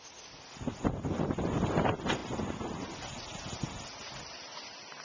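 Wind buffeting the microphone, a rumbling noise that swells strongly in the middle, with two sharp knocks about a second and a half and two and a half seconds in.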